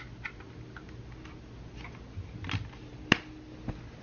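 Scattered light clicks and taps from a plastic desk lamp being handled and switched, with one sharper click about three seconds in. The lamp is not yet lighting.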